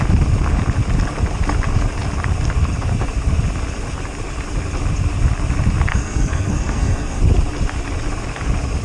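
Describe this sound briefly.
Wind buffeting the microphone and the tyres of a mountain bike rolling over a dirt and gravel track, a steady rumble that rises and falls with the ground.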